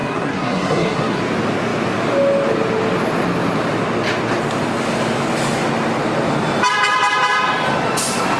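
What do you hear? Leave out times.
NYC subway train, an R160 M train, running through an elevated station with a steady loud rumble of wheels on the rails.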